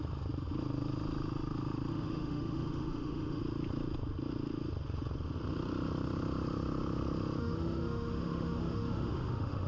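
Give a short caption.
Yamaha Raptor sport quad's single-cylinder engine running under way on a gravel trail, heard from onboard.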